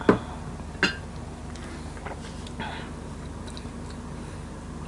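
Close-miked chewing and eating sounds, with two sharp clicks about a third of a second and a second in, and a short soft hiss about three seconds in, over a steady low hum.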